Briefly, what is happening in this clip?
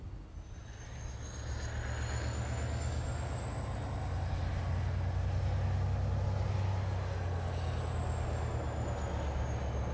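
Irish Rail 071 Class locomotive's twelve-cylinder EMD diesel engine passing at speed.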